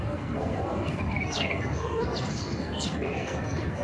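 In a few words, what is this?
birds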